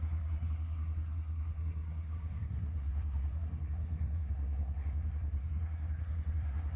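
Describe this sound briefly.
Loud arena sound system recorded on a phone and overloaded, dominated by a rapid pulsing low rumble.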